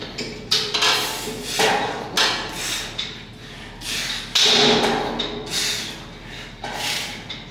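Incline chest press machine clanking through a set of reps: a series of metal knocks, one every second or two, the loudest with a short ring.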